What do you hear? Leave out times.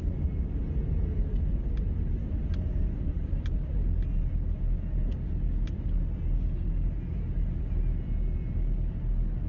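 A car driving on a city road, with a steady low rumble of engine and tyre noise and a few faint clicks now and then.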